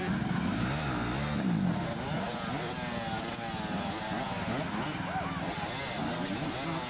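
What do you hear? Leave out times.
Several off-road dirt-bike engines revving up and down at once, the pitch rising and falling over and over as riders work their bikes over a tyre obstacle, with voices mixed in.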